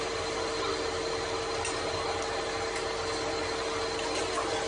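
A workshop machine running steadily with a constant hum, with a few faint clicks about two seconds in.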